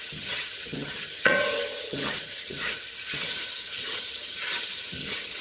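Wooden spoon stirring and scraping flour- and mustard-coated diced vegetables around an enameled cast-iron French oven, about two strokes a second, over a light sizzle. A short ringing tone sounds once, about a second in.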